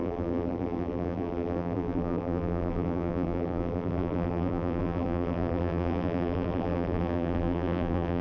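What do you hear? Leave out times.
Honda VFR800's V4 engine running under way, mixed with rushing wind noise.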